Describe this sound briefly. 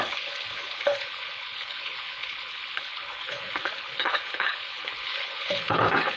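Chopped onions and garlic sizzling in hot oil in a nonstick frying pan, with the occasional sharp knock and scrape of a plastic spoon stirring them against the pan.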